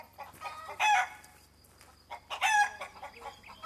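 Chickens calling: a loud call about a second in, then a longer call broken into several parts about two and a half seconds in, with softer clucks between.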